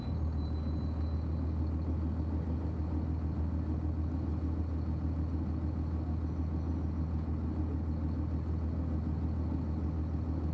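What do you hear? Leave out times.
Cummins ISC inline-six diesel engine of a 1999 Nova Bus RTS, heard from on board the bus, running at a steady, unchanging low note.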